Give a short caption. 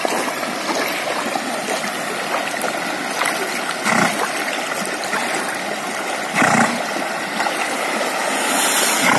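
Horses wading through a shallow river, their legs splashing through the water.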